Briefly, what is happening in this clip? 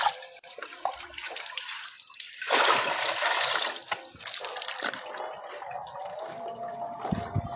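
Water poured from a plastic mug into a large stainless steel basin, splashing in two pours. It opens with a loud metallic knock as the steel basin is set down on the concrete.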